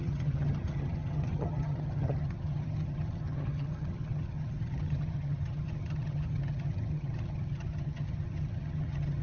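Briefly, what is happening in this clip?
Jeep engine and drivetrain running steadily at low crawling speed, heard from inside the cab.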